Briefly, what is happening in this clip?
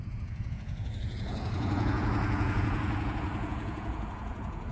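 A road vehicle passing close by.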